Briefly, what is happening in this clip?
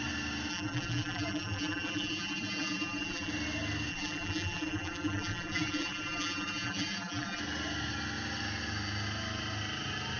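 Milling machine running: the spindle turns an end mill cutting a pocket into a metal knife part under flood coolant.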